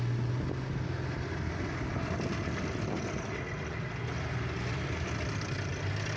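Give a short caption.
Diesel engine of an OT-90 tracked armoured personnel carrier running under load as it drives round in circles on loose ground, the engine note stepping up and down several times.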